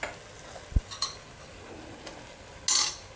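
Steel spoon stirring chicken and masala in an aluminium pressure cooker: a few light clicks and a soft knock against the pot, then one louder, brief scrape near the end.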